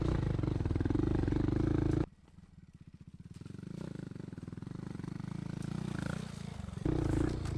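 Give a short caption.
A small single-cylinder four-stroke trail motorcycle engine running loud and close, its revs swelling and falling.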